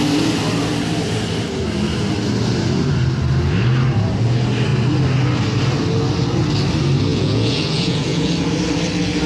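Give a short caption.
Several dirt modified race cars' V8 engines running around the track together, their pitches rising and falling as the cars accelerate and lift.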